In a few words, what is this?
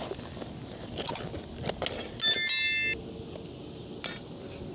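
metal clinks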